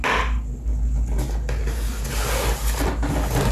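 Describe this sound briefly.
Cardboard shipping box being opened by hand.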